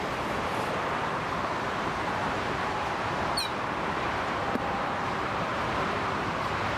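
Airbus A321 jet engines at low approach power, a steady rushing noise as the airliner flares to land.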